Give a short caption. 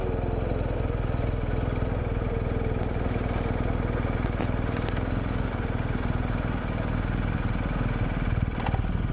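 BMW R1200 GS Adventure's flat-twin engine at road speed, the bike cruising on a steady note.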